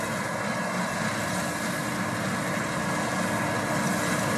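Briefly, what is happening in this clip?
CLAAS Lexion 570+ combine harvester running while cutting wheat: a steady machine noise of engine and threshing gear with several held tones.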